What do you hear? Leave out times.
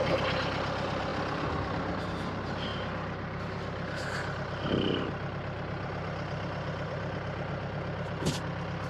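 Mahindra compact tractor's diesel engine running steadily, with a few scattered knocks and clunks.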